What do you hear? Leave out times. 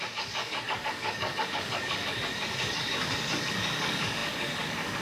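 Peckett 0-4-0ST saddle-tank steam locomotive approaching in the distance.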